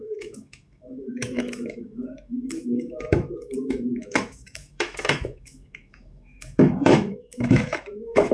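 A clear plastic phone case being pressed and snapped onto a smartphone: a run of light plastic clicks and handling knocks, with a louder clatter about seven seconds in.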